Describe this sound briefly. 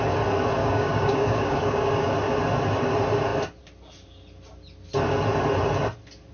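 Amplifier and loudspeaker giving out a loud, steady buzzing hiss as the microphone channel is opened.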